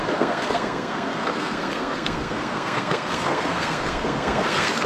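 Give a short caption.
Virgin River water rushing steadily, broken by irregular splashes of legs wading through it, with some wind on the microphone.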